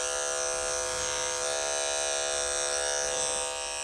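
Electric dog-grooming clipper fitted with a #30 blade, running steadily with an even hum as it trims matted fur from between a dog's paw pads.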